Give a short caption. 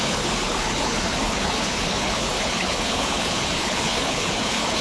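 Steady, even rushing noise of aquarium water flow and filtration.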